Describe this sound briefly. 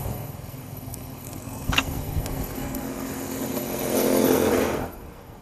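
Honda CRF250L's single-cylinder engine running at low revs with an uneven note, with a couple of sharp clicks.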